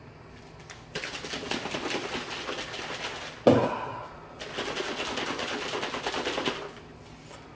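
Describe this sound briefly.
A smoothie being mixed by shaking it hard in a shaker bottle.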